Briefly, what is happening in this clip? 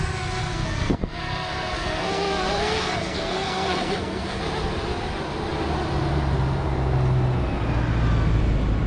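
A small quadcopter drone's propellers whine as it lifts off from a hand.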